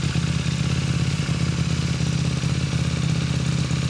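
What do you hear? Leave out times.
KTM RC 8C's 889 cc parallel-twin engine idling steadily through an Akrapovič full titanium exhaust.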